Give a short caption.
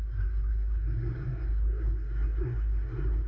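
Electric light rail train running along the track.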